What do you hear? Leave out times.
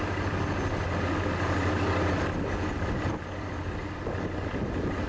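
Loud, steady running of a truck-mounted drilling rig at work. It is fed 400 psi air by a Vesta VA650X2 diesel-driven portable screw compressor, with a steady deep hum under a dense mechanical noise.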